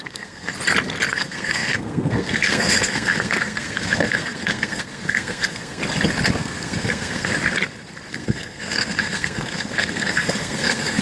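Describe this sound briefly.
Salomon skis sliding and scraping over packed snow on a downhill run: an uneven swishing hiss broken by frequent small clicks and knocks.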